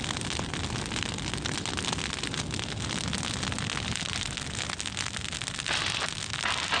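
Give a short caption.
Burning brush pile crackling steadily, a dense run of small irregular pops.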